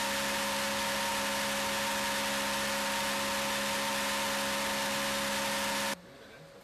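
BMW M3 engine running on a test bench at a steady speed under heavy load, its exhaust headers glowing red; a loud, even engine and exhaust noise with a few steady tones. It stops abruptly about six seconds in.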